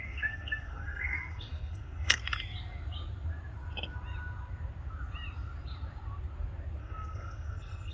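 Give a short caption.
Wild birds calling.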